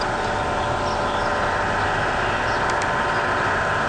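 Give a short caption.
Steady outdoor street ambience: vehicle traffic and running engines, with faint indistinct voices and a few small chirps.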